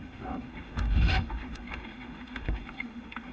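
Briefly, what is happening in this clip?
Water sloshing and lapping against the hull of a Rooster 8.1 sailing dinghy under way, close to the bow.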